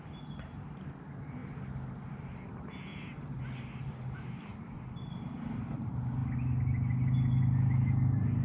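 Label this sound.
engine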